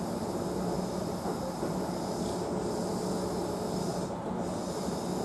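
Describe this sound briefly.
Kintetsu local electric train running, heard from inside the passenger car: a steady rumble of the wheels on the rails with a low, even hum underneath.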